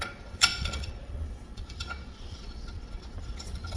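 A few light, irregular metallic clicks and ticks as bolts and parts of a planter closing wheel are handled and fitted together in a bench vise, the sharpest about half a second in, over a steady low rumble.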